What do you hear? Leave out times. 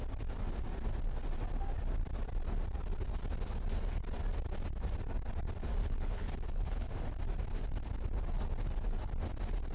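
Alexander Dennis Trident E500 double-decker bus on the move, heard from the upper deck: the Cummins ISL8.9 diesel and road noise make a loud, steady low rumble, with a constant crackle over it.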